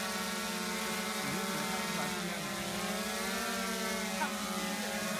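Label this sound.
drone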